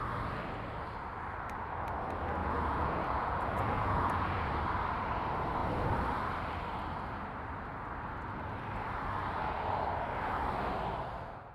Newtimber, West Sussex, Royaume-Uni - BINAURAL Cycle track beside the Highway!
BINAURAL RECORDING (have to listen with headphones!!)
Cycling on a cycle track beside the highway!